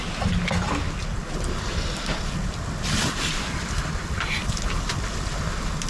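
Steady low wind rumble on the microphone, with a sharp clink about half a second in and a brief rustle a little after the middle, from a meal being handled on steel plates.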